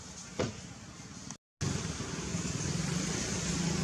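Steady outdoor background noise with a motor vehicle engine hum. There is a short sharp sound about half a second in, then a brief break in the sound, after which a louder, steady low engine hum continues.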